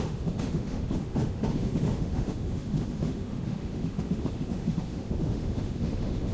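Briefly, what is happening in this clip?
Passenger train running at speed, heard from a coach window: a steady rumble of wheels on rails, with clicks now and then as the wheels pass over rail joints.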